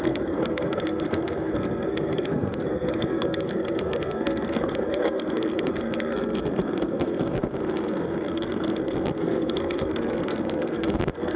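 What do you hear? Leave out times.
Steady wind and road noise from riding a road bicycle, heard on the ride camera.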